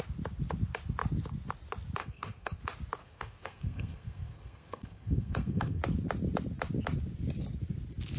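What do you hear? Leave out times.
Cleaver chopping raw pork into mince on a wooden cutting board.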